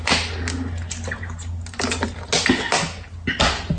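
Sharp clicks and taps of hands handling tarot cards and objects on a table. The loudest click comes about a quarter second in, and a cluster of quicker clicks follows in the last second and a half, over a low steady hum.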